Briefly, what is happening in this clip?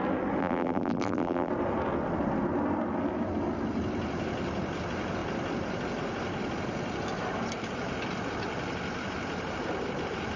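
Jet engine noise on a flight line from F-15C Eagle fighters.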